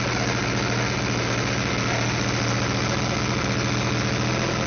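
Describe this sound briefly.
Ferrari F355 Spider's V8 engine cold-started.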